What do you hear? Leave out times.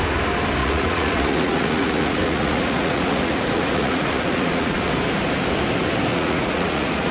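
Automatic tunnel car wash machinery running.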